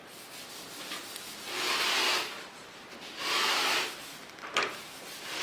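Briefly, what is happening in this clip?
A carved boxwood spoon being rubbed with a cloth to polish in olive oil, the final finishing stage.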